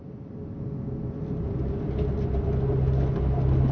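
Approaching train: a low rumble with a steady hum that grows gradually louder.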